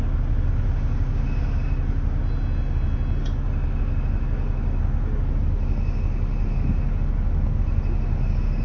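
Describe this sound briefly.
Steady low rumble of a double-decker bus's engine and road noise, heard from on board as it moves slowly in traffic.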